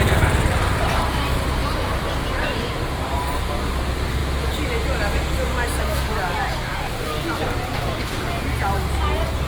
卓蘭鎮公有零售市場, Miaoli County - Walking in the market area
Walking in the market area, vendors peddling, Binaural recordings, Sony PCM D100+ Soundman OKM II